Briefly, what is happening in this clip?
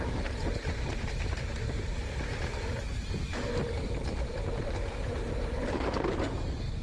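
Steady wind rush on the microphone with the rumble of mountain bike tyres rolling fast over a dirt trail.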